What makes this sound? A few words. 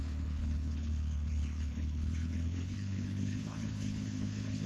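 UTV engine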